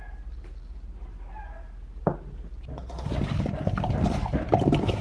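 Crinkle-cut potato slices tossed by hand in a stainless-steel bowl: after a single knock, a dense rattling clatter of slices against the metal starts about three seconds in and grows louder.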